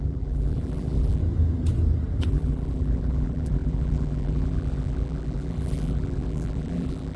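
Steady low engine and road rumble heard from inside a car's cabin as it drives down a ramp in a multi-storey car park, with a few faint clicks around one and a half to three and a half seconds in.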